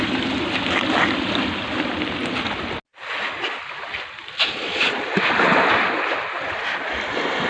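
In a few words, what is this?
waves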